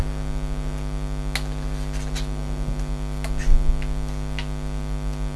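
Pages of a paperback manga volume being turned and handled: a few scattered light paper ticks and rustles, with a louder low bump about four seconds in, over a steady electrical hum.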